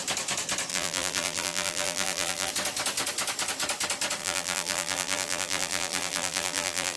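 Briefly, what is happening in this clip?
Home-made single-cylinder steam engine running fast on 20 psi of steam: a rapid, even, unbroken rattle of exhaust beats.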